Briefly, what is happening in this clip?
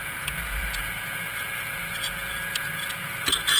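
Underwater audio from a camera housing hanging on a line: a steady low rumble and hum.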